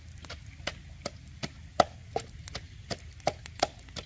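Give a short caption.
Wooden pestle pounding red chilies in a wooden mortar.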